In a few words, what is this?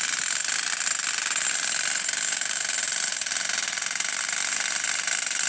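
jackhammer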